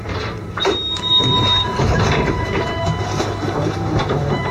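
Railway station platform noise: a steady low rumble that swells about one and a half seconds in, a sharp knock about a second in, and a thin steady whine.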